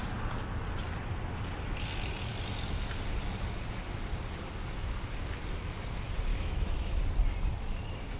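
Street ambience: a steady low rumble of traffic, with a vehicle passing, its hiss rising about one and a half seconds in and fading away over the next few seconds.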